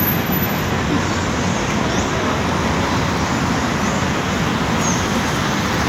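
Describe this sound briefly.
Steady city street traffic noise, with cars driving past.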